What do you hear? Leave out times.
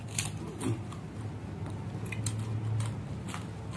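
Close-mouthed chewing and biting of crisp fried dried fish, with scattered sharp crunches and clicks.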